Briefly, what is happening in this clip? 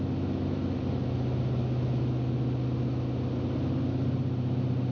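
The four Wright R-3350 eighteen-cylinder radial engines and propellers of a Lockheed L-1049H Super Constellation droning steadily in cruise, heard inside the cabin, with a slow throb in the low drone.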